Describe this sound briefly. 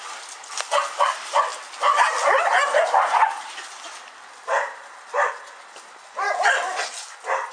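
Several dogs barking, fairly faint.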